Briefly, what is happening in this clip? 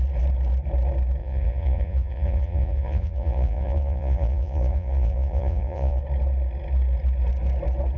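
Fat bike rolling steadily over snow-covered lake ice: a loud, constant low rumble of tyre and wind noise on the camera's microphone, with many small crackles from the tyres on the crusted snow.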